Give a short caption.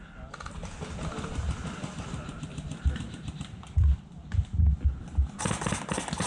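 Footsteps and thumps of a person moving over outdoor ground, mixed with sharp clicks.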